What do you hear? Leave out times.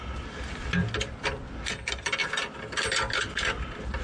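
Steel spanners clicking and clinking on the nuts of a threaded-rod bush puller as they are turned and re-seated, tightening it to draw out a car's rear lower suspension bush.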